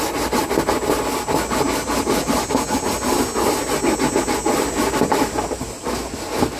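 Scrub brush scrubbing a wet plastic kiddie pool in rapid, steady back-and-forth strokes, scouring green algae off with vinegar and water. The strokes ease off near the end.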